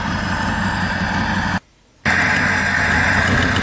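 Lada 2105's four-cylinder petrol engine running at idle, steady, with a half-second gap of silence about two seconds in. It is not running properly: the owner blames carburettor trouble, with a throttle plate not opening as it should.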